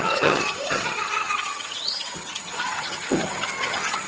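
Dogs eating cooked rice from a metal tray: a few short wet smacks and chews, with faint pitched calls in the background.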